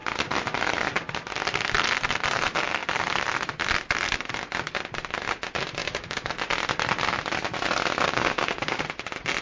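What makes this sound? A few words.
firecracker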